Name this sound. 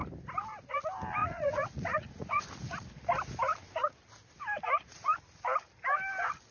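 beagle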